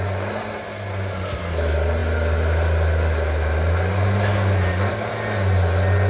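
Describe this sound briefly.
Crawler tractor's diesel engine working under load.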